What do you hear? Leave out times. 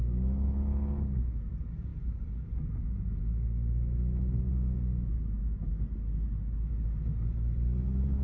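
A 1996 Subaru Legacy wagon's non-turbo 2.0-litre twin-cam flat-four boxer engine, heard from inside the cabin, accelerating through the gears of its 5-speed manual.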